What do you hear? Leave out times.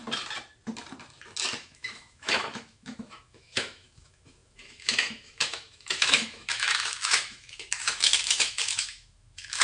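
Packaging being torn open and crinkled by hand while unwrapping a boxed set of oil pour bottles, in irregular bursts of rustling and tearing with short pauses between.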